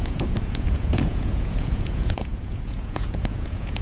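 Wood campfire crackling, with irregular sharp pops; the two loudest come about a second in and again a second later.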